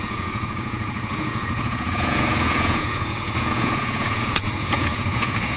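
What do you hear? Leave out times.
ATV engine running steadily as the quad rides along.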